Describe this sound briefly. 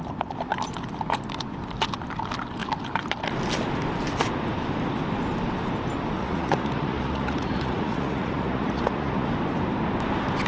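A dog crunching a hard dog cookie, with quick sharp cracks and clicks.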